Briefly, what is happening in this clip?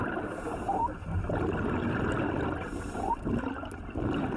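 Scuba diver breathing through a regulator underwater.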